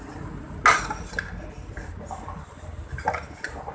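A metal spoon clinks against a plate: one sharp clink about a second in, then a few lighter taps and scrapes.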